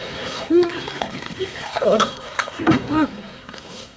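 Water poured from a glass pitcher into a drinking glass, then two sharp clicks and short throaty noises from a person, a little over two seconds in and again near three seconds.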